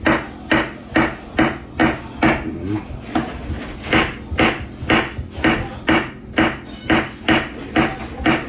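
Knife slicing a banana into rounds on a cutting board: a steady series of sharp knocks of the blade on the board, about two a second.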